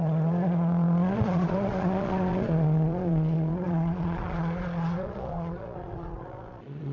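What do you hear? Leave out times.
Rally cars driven hard on a gravel stage, one after another, their turbocharged four-cylinder engines revving up and dropping back through gear changes, with long rising and falling sweeps of pitch as a car goes by.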